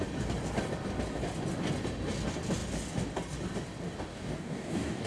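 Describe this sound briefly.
Freight train of tank cars and a centerbeam flatcar rolling past close by, its wheels clicking over the rail joints, with scattered sharp clanks.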